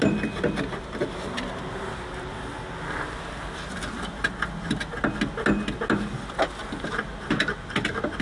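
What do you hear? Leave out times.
Irregular metallic clicks, taps and knocks of hand tools and metal parts during repair of a VW T2 bus's broken accelerator pedal hinge.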